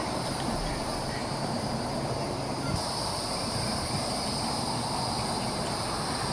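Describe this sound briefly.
Steady high-pitched chorus of night insects over low outdoor background noise.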